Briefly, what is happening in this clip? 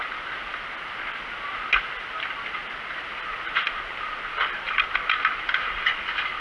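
Airsoft gun clicks.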